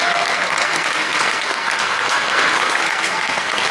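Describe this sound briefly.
Theatre audience applauding, a dense, even patter of many hands clapping at a steady level.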